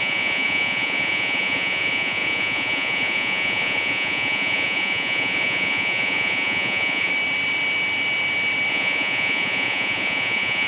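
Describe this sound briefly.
Turbine engine running on a test stand: a steady roar with a high compressor whine.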